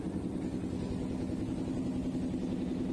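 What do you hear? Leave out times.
Engine of a small ride-on park train running steadily as the train rolls along, a low hum whose pitch shifts slightly a few times.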